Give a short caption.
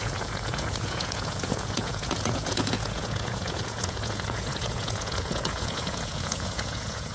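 Broth bubbling in a wok with a whole duck over a wood fire. Occasional sharp clicks are heard.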